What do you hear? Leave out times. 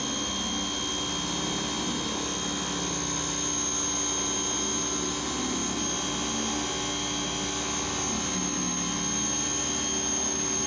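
Electric pressure washer running steadily with a high motor whine, driving a surface cleaner whose water jets hiss and spatter against the deck boards.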